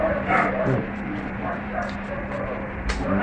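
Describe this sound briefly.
Close-up eating sounds: wet chewing and smacking of a mouthful of dumpling and salt mackerel rundown, with a fork scraping and clicking on a plate, as many short sharp clicks. A few brief hums and whine-like mouth sounds come in, and a steady low hum runs underneath.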